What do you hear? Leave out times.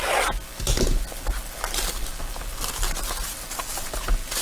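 Plastic shrink-wrap being torn and peeled off a sealed trading-card hobby box, crinkling in short bursts.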